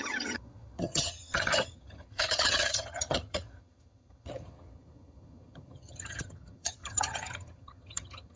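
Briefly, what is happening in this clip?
Dishes, glassware and cutlery clinking and clattering as they are handled, in scattered knocks over a low steady hum.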